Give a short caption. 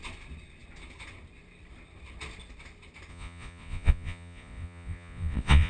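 Komatsu PC2000 hydraulic excavator digging blasted rock, heard from inside its cab: the diesel engine and hydraulics run as a steady low rumble.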